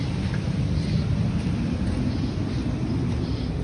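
Wind buffeting a phone's microphone outdoors: an uneven, gusty low rumble with a faint hiss above it.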